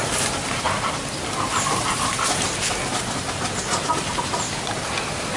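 A dog panting faintly close by.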